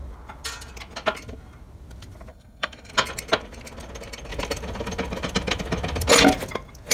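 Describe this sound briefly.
Scattered metal clicks and knocks as a Bridgeport milling-machine spindle is pressed out of its bearings in a shop press.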